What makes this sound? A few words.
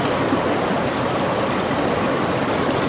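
stream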